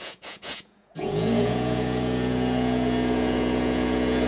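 Four quick blasts of compressed air from a blow gun clearing carburettor passages, then about a second in the workshop air compressor kicks in and runs steadily, its motor and pump refilling a tank that is low on air.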